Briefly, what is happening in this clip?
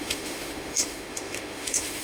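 A carving knife taking thin cuts from a basswood blank: faint, irregular crisp clicks and snaps as the blade shaves chips off the wood, sometimes two close together.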